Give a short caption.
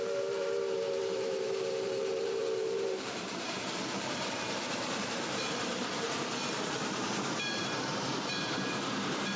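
Narrow-gauge geared steam locomotive's chime whistle blowing three long blasts, several notes sounding at once, the last blast the longest. When it stops, a steady hiss of steam carries on.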